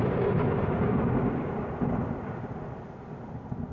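A roll of thunder that starts suddenly loud and dies away over about four seconds.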